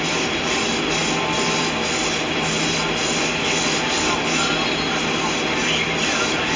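Airbrush spraying paint with a steady hiss that pulses about three times half a second in its high part, over a steady low hum.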